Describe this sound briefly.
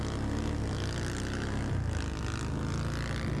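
ATV engine revving up and down as the quad is ridden through snow.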